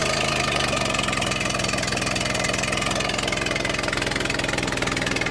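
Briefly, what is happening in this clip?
A 1925 Ford Model T's four-cylinder flathead engine being started. There is a short burst, a brief lull.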